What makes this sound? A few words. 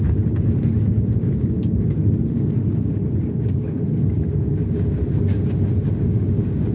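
airplane cabin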